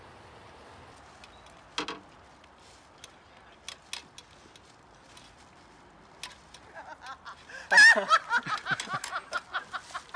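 A woman's loud laughter, starting about eight seconds in with a high cry and going on in quick, rhythmic bursts. Before it there is only faint background noise and a couple of sharp clicks.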